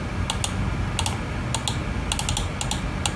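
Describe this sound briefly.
Typing on a computer keyboard: about fifteen short, irregular clicks, many coming in quick pairs.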